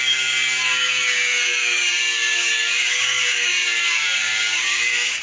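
Electric angle grinder with a cutting disc cutting through steel angle bar: a steady whine over a harsh grinding hiss. The pitch sags and recovers slightly as the disc bites, and it dips briefly near the end.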